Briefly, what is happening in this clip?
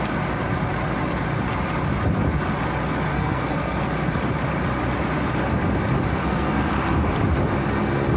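Engine and road noise of a moving vehicle, heard from on board.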